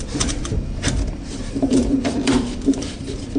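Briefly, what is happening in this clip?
Plastic sink waste fittings being handled and screwed together: scattered small clicks and creaks as the bottle trap's plastic nut is turned and the trap is adjusted.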